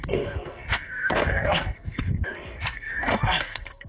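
Skateboard on concrete during a 360 flip attempt: the tail pops and the board knocks down on the ground several times, with wheels rolling in between. The attempt is missed and the board ends up tipped on its edge.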